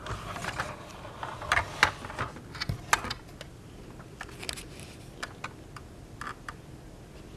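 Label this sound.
model car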